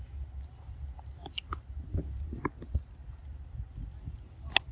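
Macaques handling and eating food: scattered soft clicks and crackles, with one sharp click near the end, over a low rumble.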